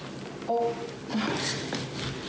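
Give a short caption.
Gloved fingers scraping and digging at hard-packed potting soil around the sides of a terracotta pot, working a potted aloe vera plant loose: faint, irregular scratching.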